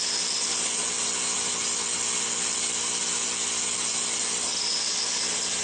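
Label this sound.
water pump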